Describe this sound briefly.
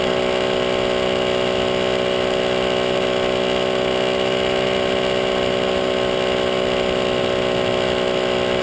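Honda Monkey mini motorcycle's single-cylinder four-stroke engine running under way at a steady cruise.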